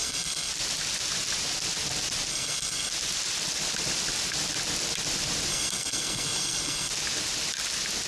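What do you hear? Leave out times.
Steady rain falling on the forest floor and leaves.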